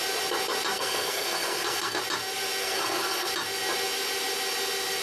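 Electric stand mixer running on low speed, beating eggs with a steady motor hum. Scattered sharp clicks and taps come over it, several close together about one and a half seconds in.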